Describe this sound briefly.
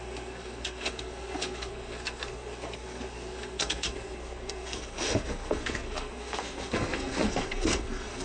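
Scattered small metallic clicks and taps from the metal levers and clips under an Admiral suitcase record player's changer mechanism being worked by hand, over a steady low hum.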